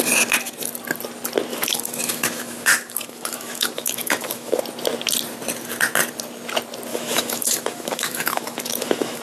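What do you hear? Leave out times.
Close-up crunching and chewing of a baked clay pot piece coated in Multani mitti paste: many sharp, irregular crunches as the fired clay is bitten and ground between the teeth.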